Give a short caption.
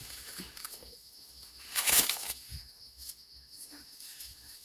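Dry leaf litter rustling and crackling under a gloved hand picking a mushroom.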